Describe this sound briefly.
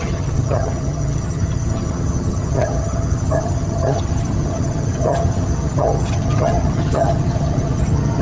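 Rural outdoor ambience: a steady high chirring of insects.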